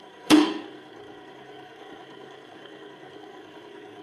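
Hydraulic press squeezing an old Soviet screw jack, with one sharp metallic crack about half a second in as the overloaded jack yields. The press's pump motor hums steadily throughout.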